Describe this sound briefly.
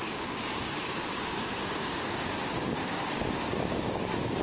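Big ocean surf.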